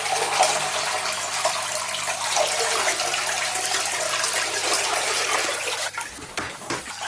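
Water poured from a plastic jug into a plastic fish-catching cup hung in an aquarium, splashing into the tank water as it refills. The pour stops about five and a half seconds in.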